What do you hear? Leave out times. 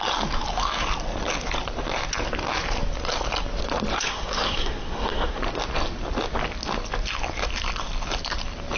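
Close-miked biting and chewing of a crispy fried rice-paper spring roll (chả giò) wrapped in lettuce and herbs.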